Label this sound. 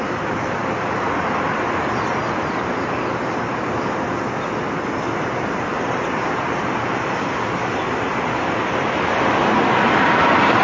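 freight train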